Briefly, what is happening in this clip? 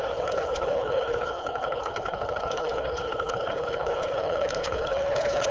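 Herald Classic motorcycle engine running steadily at low revs, its pitch dipping slightly and rising again. Frequent sharp clicks and knocks come from the bike running over loose stones.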